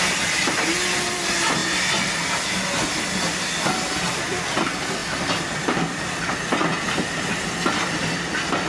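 Railway coaches of a steam-hauled train rolling past close by, their wheels clicking irregularly over rail joints over a steady rumble.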